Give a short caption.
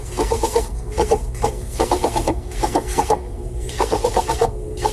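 Knapsack sprayer pump working during spraying: a steady hum with a quick, uneven rhythmic chatter on top.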